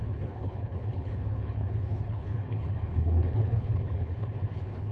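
Cummins ISL9 diesel engine of a 2011 NABI 40-SFW transit bus, heard from inside the bus as a steady low drone. It swells louder for about a second around three seconds in.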